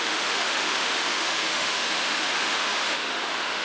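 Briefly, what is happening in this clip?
Steady, even hiss of distant outdoor ambience, with no single distinct sound standing out.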